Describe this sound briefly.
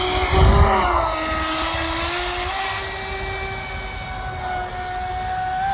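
Electric RC speedboat with an FMS Predator 2845 2750kv brushless outrunner motor on 5S, making a high whine at speed.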